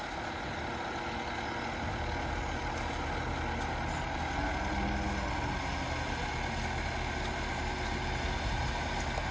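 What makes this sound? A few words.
truck engine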